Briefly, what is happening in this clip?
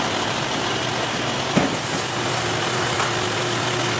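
Electric Wood-Mizer LT50 band sawmill running steadily, with a few short sharp knocks.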